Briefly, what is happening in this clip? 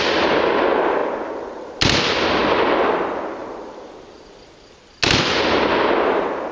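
Gunshots from an M4-style carbine.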